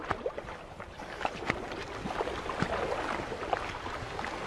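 Water splashing and lapping as an orca surfaces beside a floating diver. Many small splashes and drips tick over a steady wash.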